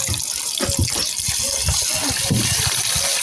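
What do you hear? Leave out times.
Eggs frying in oil in a frying pan, a steady sizzle with many small crackles and spits.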